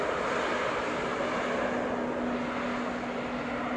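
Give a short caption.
Airbus A220-300's Pratt & Whitney PW1500G turbofan engines as the airliner passes close by on the ground.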